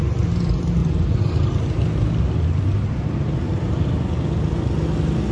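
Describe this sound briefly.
Heavy engine of an armoured military vehicle running as it drives along the street, with motorcycles and other traffic around it: a steady low engine drone.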